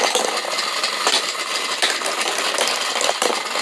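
A small battery-powered toy train motor whirs steadily. Irregular plastic clicks come from the playset's red wheel as it is turned by hand.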